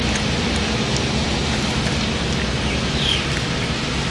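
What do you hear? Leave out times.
A stray cat chewing wet cat food from a steel dish, with scattered small clicks, over a steady outdoor rumble and hiss.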